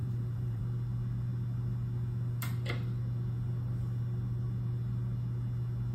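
Steady low electrical hum from the powered-up pinball machine, with two short clicks about a third of a second apart near the middle.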